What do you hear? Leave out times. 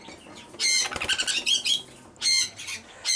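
Sun conures squawking during spoon-feeding.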